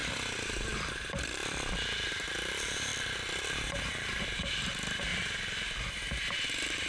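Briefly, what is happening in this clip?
A small off-road engine running.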